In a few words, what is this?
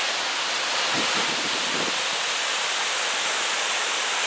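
fountain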